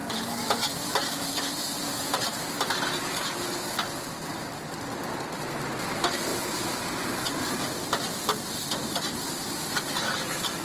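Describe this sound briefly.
Noodles, bean sprouts and chives sizzling on a hot, wide iron wok while being stir-fried. A metal spatula scrapes and clicks against the pan again and again over the steady frying hiss.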